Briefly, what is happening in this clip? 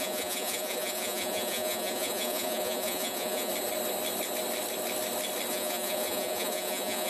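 Gear hobbing on a Rivett 608 lathe: the hob cuts the teeth of a small gear while a stepper motor turns the blank through a belt drive. The machine runs steadily, with a fast regular pulse and several steady whining tones.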